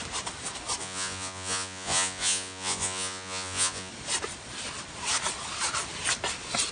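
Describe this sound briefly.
Flat paintbrush spreading gesso tinted with burnt sienna acrylic across a stretched canvas to prime it.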